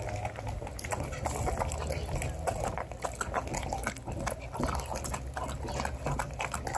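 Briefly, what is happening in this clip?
German shepherd chewing a raw chicken leg quarter, with frequent sharp crunches and clicks as it bites through it.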